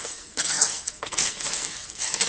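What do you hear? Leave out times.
Close crinkling and rustling of something being handled.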